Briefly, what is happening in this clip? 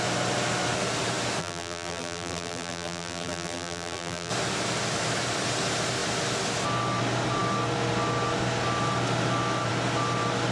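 Case IH 6088 Axial-Flow combine harvester running in maize, a loud steady machine drone.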